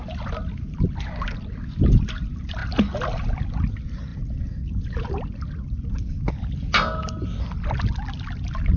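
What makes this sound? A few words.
water splashing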